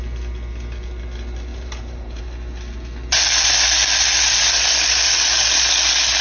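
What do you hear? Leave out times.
Chicken pieces sizzling loudly in a hot stainless steel pot on an electric hot plate.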